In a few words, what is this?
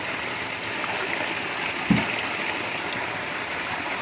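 running water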